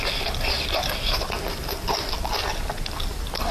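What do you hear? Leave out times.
Close-up eating sounds: biting into and chewing cured pork tail and peppers, with wet mouth smacks, crunches and frequent sharp clicks over a low steady hum.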